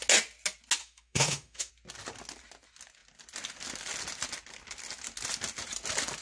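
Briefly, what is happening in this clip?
A plastic poly mailer bag crinkling as it is handled, with packing tape pulled off the roll and torn several times to tape the bag's adhesive flap and corners shut.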